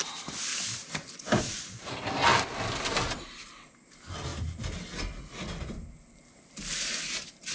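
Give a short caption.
A large sheet-metal hood being shoved and shifted against a steel generator enclosure: irregular scraping and shuffling handling noise.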